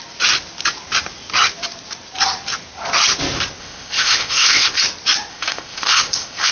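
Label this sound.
spoon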